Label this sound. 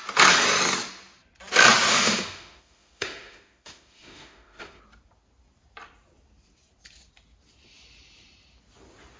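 impact driver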